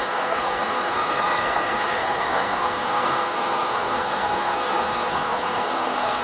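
Model 314 vertical gyroscope rotor coasting down after power-off: a steady high-pitched whine of several tones that fall slowly in pitch, over a faint hiss.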